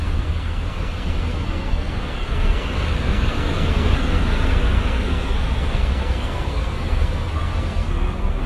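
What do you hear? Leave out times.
Road traffic.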